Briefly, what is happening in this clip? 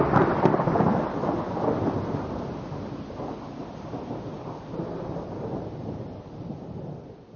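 A long rumble like a thunderclap.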